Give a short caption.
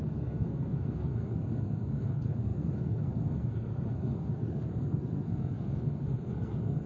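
Steady cabin noise inside an Airbus A350-1000 on final approach: an even rumble of airflow and its Rolls-Royce Trent XWB engines, heavy in the low end, with a faint steady whine above it.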